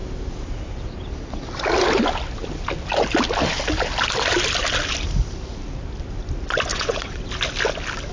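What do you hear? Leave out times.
Irregular splashing and sloshing of water at the bank's edge as a hooked European sea bass is played in and scooped with a landing net, with knocks from handling the rod, reel and net.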